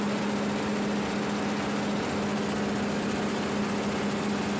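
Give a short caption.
Cummins 6B inline six-cylinder diesel engine of a 100 kW generator set running loud and steady at constant speed while the set carries an electrical load of about 120 A.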